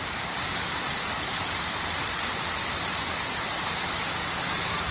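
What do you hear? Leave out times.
Steady rushing of running water, as from a pond's water feature, over a faint low hum.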